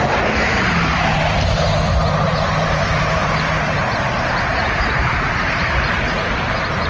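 Road traffic passing on the highway beside the track, a swelling rush of tyre noise that fades over the first couple of seconds, with a faint steady engine hum and wind rumbling on the microphone.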